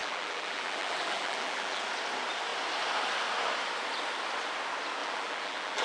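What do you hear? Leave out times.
Road traffic passing on a street beside a railway line.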